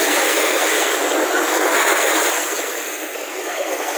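Small waves washing up onto a sandy beach, a steady wash that swells about two seconds in and again near the end.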